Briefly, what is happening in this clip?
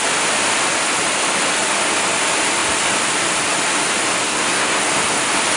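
Waterfall pouring down a rock face into a rocky pool: a steady, even rush of falling water that neither swells nor fades.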